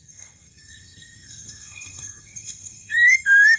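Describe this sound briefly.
Female white-rumped shama calling.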